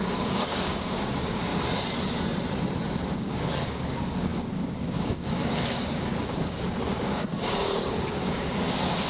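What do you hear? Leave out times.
Steady engine and road noise from a vehicle driving along a rough road.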